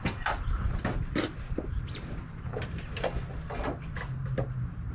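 Scattered short clicks and knocks over a low rumble, with a bird chirping briefly about two seconds in.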